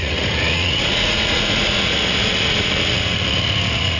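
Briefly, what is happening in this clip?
Yamaha R1 sport bike's inline-four engine under way, heard with wind and road noise.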